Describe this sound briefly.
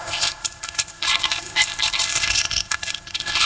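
Metal clicks and taps as bolts come out and the aluminium clutch cover of a Hero HF Deluxe engine is worked loose by hand.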